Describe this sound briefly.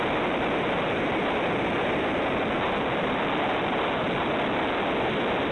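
Steady rushing noise of ocean surf and wind, even in level throughout.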